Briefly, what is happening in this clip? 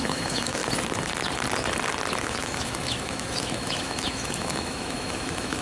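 Rain falling.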